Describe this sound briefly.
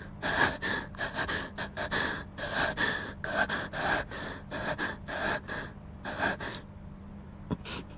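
A person panting hard, out of breath after running.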